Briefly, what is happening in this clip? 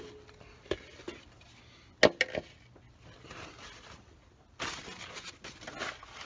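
Irregular clinks, clacks and knocks of hands handling parts in a truck's engine bay as a rag and a plastic funnel are set into the engine's oil filler opening.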